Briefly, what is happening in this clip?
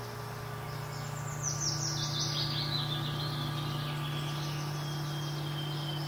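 Ambient drone of sustained low held chords that shift slowly in pitch.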